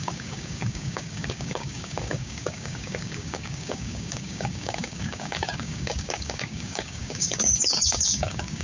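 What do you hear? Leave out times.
A bird calling in several bouts of short, high chirps, the loudest sounds here, over the steady hiss of rain with many scattered drip taps.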